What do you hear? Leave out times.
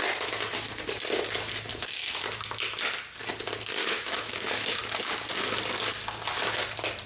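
Tape and wrapping on a heavily taped package being picked at, pulled and torn, crinkling in irregular bursts.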